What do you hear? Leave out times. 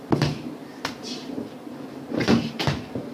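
Four sharp knocks or thumps in a small room.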